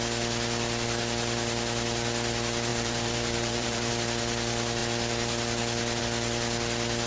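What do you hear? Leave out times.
Steady electrical mains hum, a low buzz under a layer of hiss, with no other sound standing out.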